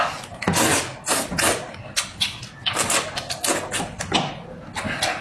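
Braised sheep-head meat being torn apart by hand and eaten: an irregular run of short wet smacks and squelches.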